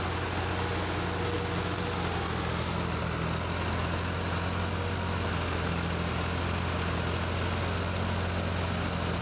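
Farm tractor's diesel engine running steadily, a low even hum with no revving or gear changes.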